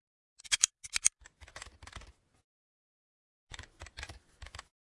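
A few computer mouse clicks, then two short runs of keyboard typing with a pause between them.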